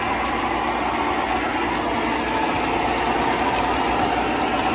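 Lionel O gauge model train running on three-rail track: a steady rolling rumble of wheels and motor hum, growing slightly louder about halfway through as the cars pass close by.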